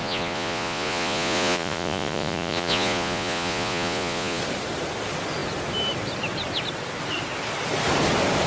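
Small sea waves breaking and washing up a sandy beach, swelling louder about two seconds in and again near the end. A few short high chirps sound over the surf.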